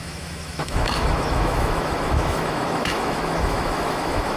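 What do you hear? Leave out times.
Chopping strikes of a digging tool cutting into a banana plant as it is dug up.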